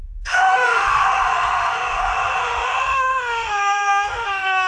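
A man's long scream of terror, very loud, held on one high pitch for about three seconds, then wavering and sliding down before it breaks off.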